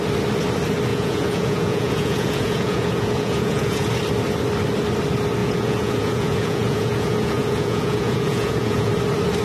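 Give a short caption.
Cobblestones flowing continuously down a metal unloading trough during barge unloading, a dense rumble and rattle of stone, over the drone of running machinery with a constant hum. The sound holds level and does not change.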